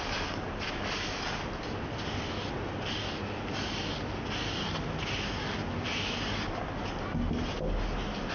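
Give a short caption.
Tissue and fingers rubbing against the slatted wood of a bamboo steamer basket.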